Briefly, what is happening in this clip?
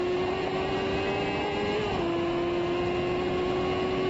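1991 Kawasaki ZZR600 D's inline-four engine, through an IXIL aftermarket exhaust, accelerating hard through the gears.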